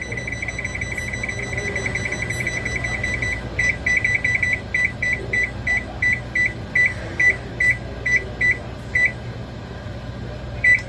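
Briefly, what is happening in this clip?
Whirlpool electric range's control panel beeping as the temperature key is worked.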